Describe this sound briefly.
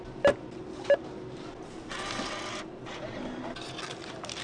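Self-checkout barcode scanner beeping as items are scanned.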